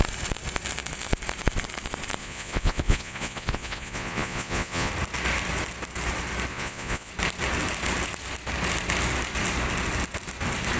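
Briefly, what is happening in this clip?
MIG welding arc crackling and sizzling steadily as wire is fed into a seam on thick steel plate.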